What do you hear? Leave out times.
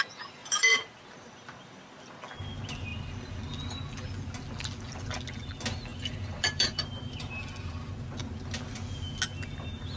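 Light clinks of dishes and utensils against tableware during a meal.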